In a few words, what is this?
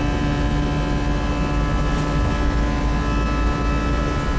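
jet engine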